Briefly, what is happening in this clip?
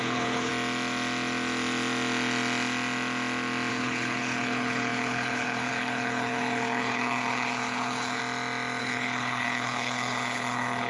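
Massey Ferguson tractor engine under full load pulling a weight-transfer sled.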